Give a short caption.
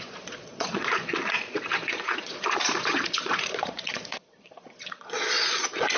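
Close-miked eating sounds: shrimp shells crackling as they are cracked and peeled by hand, mixed with wet chewing and mouth sounds.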